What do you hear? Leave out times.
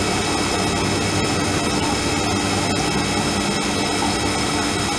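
Ultrasonic cleaning tank with circulating water, running steadily: a continuous hiss and hum with several steady tones.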